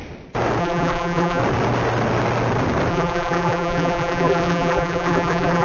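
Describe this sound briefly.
Wind rushing over the onboard camera of a twin-motor RC plane in flight, with a steady low drone from its electric motors and propellers.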